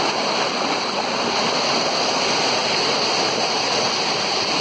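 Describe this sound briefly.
Waterfall rushing, a steady roar of falling and splashing water.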